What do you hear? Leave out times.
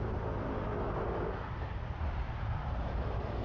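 Road traffic running alongside: a steady rush of car engines and tyres.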